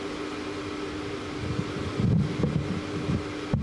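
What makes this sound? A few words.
microphone handling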